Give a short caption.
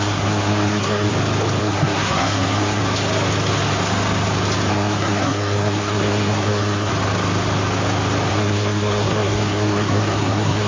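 Multi-purpose chopper-shredder machine running steadily while shredding plant material: a continuous mechanical drone over a strong, steady low hum.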